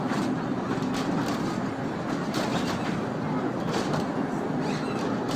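Fairground noise: a children's train ride running round its track close by, with irregular clicks and clatter over a steady low hum.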